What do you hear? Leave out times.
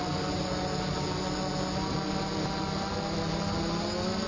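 Electric motors and propellers of a DJI hexacopter spinning on the ground.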